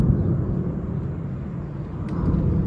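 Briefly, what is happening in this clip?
Wind and road rumble from a bicycle ride, low and uneven.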